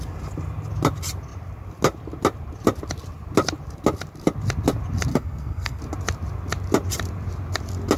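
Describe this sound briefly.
Kitchen knife chopping celery stalks on a cutting board: sharp, irregular knocks, some in quick runs, mostly in the first two-thirds. A low steady rumble runs underneath.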